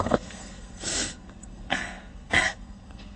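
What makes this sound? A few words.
breathing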